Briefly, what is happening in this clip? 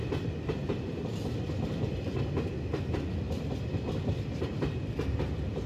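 Freight wagons of a works train rolling past on the near track: a steady rumble of wheels on rail with a continuous clickety-clack of wheelsets over rail joints.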